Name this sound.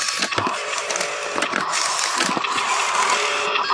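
RC truck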